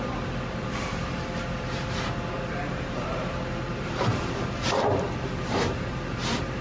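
Metal blade of a round-duct slide damper sliding in its frame, metal scraping and knocking against metal. About four seconds in comes a run of five sharp scrapes and clanks as the blade is moved back across the duct.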